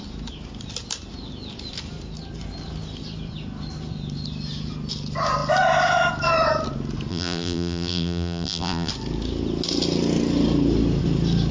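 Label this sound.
chicken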